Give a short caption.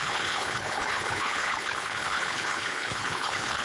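Chicken thigh pieces deep-frying in hot oil in a pan.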